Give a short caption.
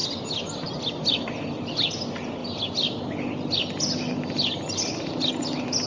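A flock of small birds chirping continuously.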